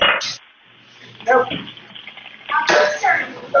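Speech: a few short spoken phrases with pauses between them.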